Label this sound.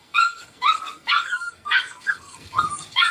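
puppy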